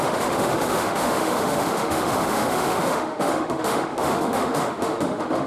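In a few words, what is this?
firecracker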